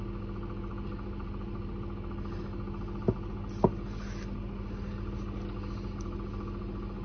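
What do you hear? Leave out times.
Steady low hum with a few faint fixed whining tones, like a fan or appliance running in the room.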